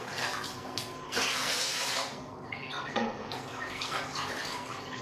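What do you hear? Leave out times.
Water splashing in a small basin as a toddler is bathed, with water poured from a plastic jug over the child's head and hands rubbing its wet hair.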